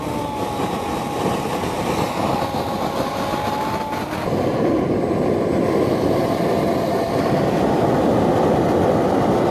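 Homemade jet engine running: a steady rushing blast of burning gas with a thin whine over it that drops slightly in pitch about halfway, growing gradually louder.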